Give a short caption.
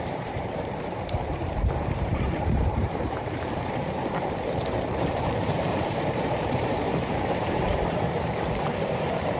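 Gauge 1 model train running along an outdoor track, its wheels rolling on the rails in a continuous rumble.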